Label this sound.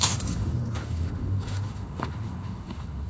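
keys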